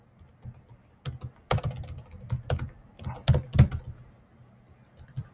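Typing on a computer keyboard: quick runs of key clicks, in a burst from about a second in and another around three seconds in, with a few single taps near the end.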